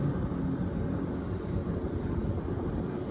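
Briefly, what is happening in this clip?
Gornergrat Railway electric rack train running along its track: a steady rumble of wheels and running gear under a steady low hum.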